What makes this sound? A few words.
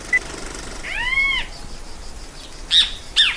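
animal call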